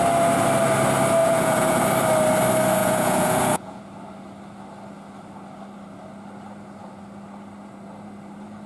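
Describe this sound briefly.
Loaded 14-wheel tipper lorry: a long horn blast whose pitch slides slowly down as the lorry moves. It stops abruptly, leaving a quieter steady hum.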